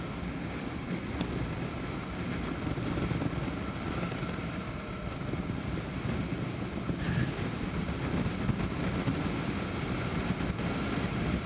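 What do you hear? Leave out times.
Daelim Daystar 125cc motorcycle riding at cruising speed: the engine running under steady wind rush over the camera's microphone.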